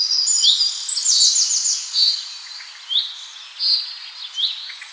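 Small birds chirping and calling: short sweeping chirps, a quick run of notes about a second in, then fainter, more spaced-out calls over a light background hiss.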